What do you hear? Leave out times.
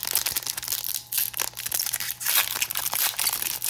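Foil wrapper of a trading-card pack being torn open by hand.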